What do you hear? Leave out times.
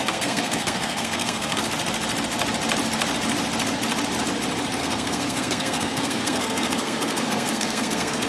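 BAI multi-needle commercial embroidery machine stitching a logo onto a baseball cap.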